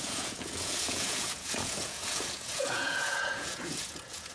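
Rustling and light clicks of hands handling LED wiring and small plastic connectors, with a brief pitched sound about three seconds in.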